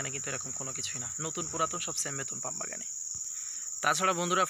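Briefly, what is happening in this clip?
Steady high-pitched drone of insects.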